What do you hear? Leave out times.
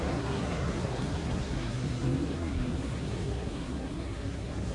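Loud storm noise.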